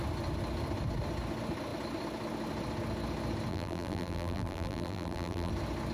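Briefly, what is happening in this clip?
Scania tipper truck's diesel engine running steadily at idle while its hydraulics raise the tipper body.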